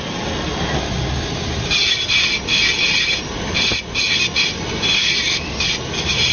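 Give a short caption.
Electric handheld rotary tool grinding into an aluminium engine crankcase around a broken, stuck bolt.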